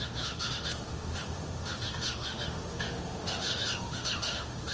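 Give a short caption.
Birds chirping in rapid runs of short, high chips, with some slurred whistled notes.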